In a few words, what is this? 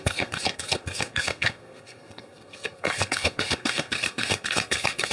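playing cards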